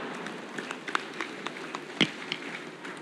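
Sparse, scattered handclaps from an audience at the close of a speech, irregular and thinning out in a reverberant hall, with one louder knock about two seconds in.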